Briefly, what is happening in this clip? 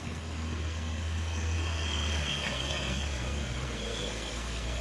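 Truck and car engines running in slow traffic, with horn toots.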